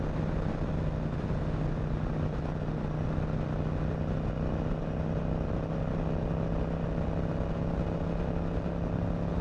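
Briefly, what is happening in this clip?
Motorcycle engine running at highway speed under a steady hiss of wind and road noise.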